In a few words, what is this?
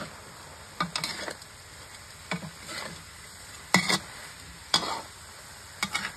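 stir-frying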